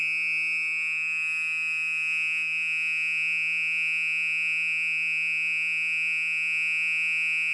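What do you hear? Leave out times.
Older Gentex SHG fire alarm horn sounding a loud, steady continuous tone, set off from a manual pull station.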